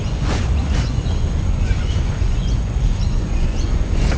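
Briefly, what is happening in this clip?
Outdoor background noise with a steady low rumble, faint bird chirps, and a few short rustles and knocks from the kayak and its bag being handled.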